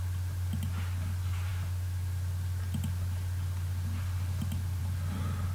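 A few scattered computer mouse clicks over a steady low electrical hum.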